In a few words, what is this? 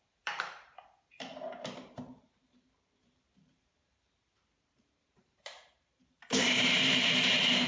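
mixer grinder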